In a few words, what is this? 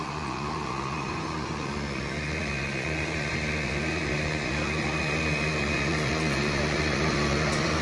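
fire truck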